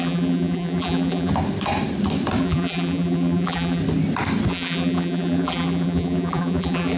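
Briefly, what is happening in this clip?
Slime being kneaded and pressed with the fingers on a tabletop, giving faint, irregular little clicks and pops. A faint steady low hum runs under them.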